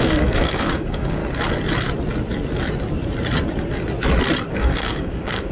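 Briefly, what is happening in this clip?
Velomobile rolling along a cycle path.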